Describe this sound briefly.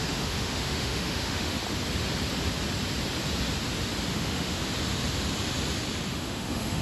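Waterfall rushing.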